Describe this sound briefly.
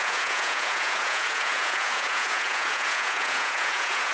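Audience applauding steadily, a dense, even clapping with no pauses.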